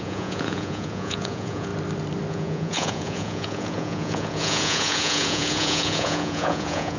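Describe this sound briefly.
Fire-starting rod scraped with a striker over tinder: a few short, sharp scrapes.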